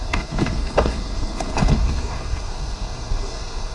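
A handful of sharp clicks and knocks from a fishing rod and reel being handled during a cast and the start of the retrieve, bunched in the first two seconds, then only faint background.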